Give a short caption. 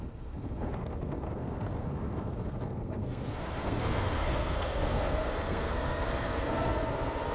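KTM 690 Enduro R's single-cylinder engine running, heard with wind on the helmet-camera microphone.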